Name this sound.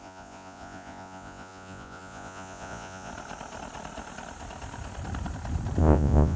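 model steam locomotive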